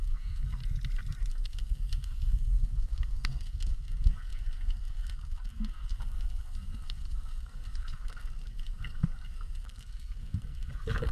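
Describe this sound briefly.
Muffled underwater ambience heard through a camera held under the sea.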